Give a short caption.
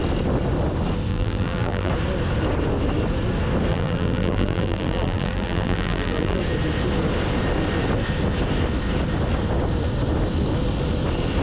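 Honda CG 125's single-cylinder four-stroke engine running steadily while the motorcycle is ridden, with wind buffeting the microphone.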